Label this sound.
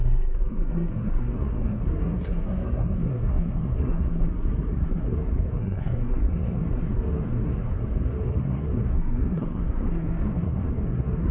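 car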